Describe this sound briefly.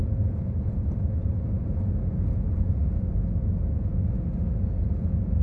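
Steady low rumble of engine and road noise inside a moving road vehicle, with a faint steady hum above it.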